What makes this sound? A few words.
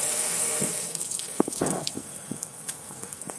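water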